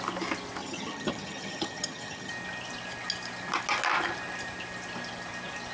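Chopsticks clicking and tapping against a porcelain plate as a piece of food is set down, with a quick cluster of sharper clicks about three and a half seconds in.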